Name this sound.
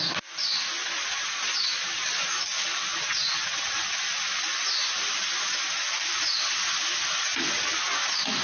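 deep frying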